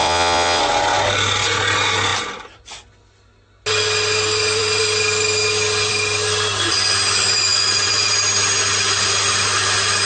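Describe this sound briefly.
Electric woodworking machines running and cutting plywood in three short takes, each with a steady motor hum and whine, split by two brief near-silent breaks. The first two takes are a drill press working a plywood piece.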